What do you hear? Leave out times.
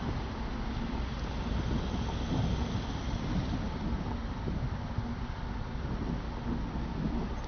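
City street traffic: a steady rumble of road noise from passing vehicles.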